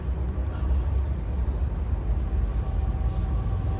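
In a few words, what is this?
train horn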